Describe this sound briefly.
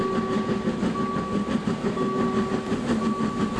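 Narrow-gauge DR Class 99.23 2-10-2 steam locomotive working its train across a street, with exhaust chuffs and wheel-on-rail clatter.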